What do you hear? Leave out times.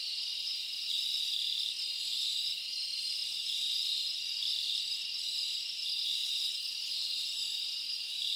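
Steady night-time insect chorus, high-pitched and continuous, with rapid repeated chirps layered over it.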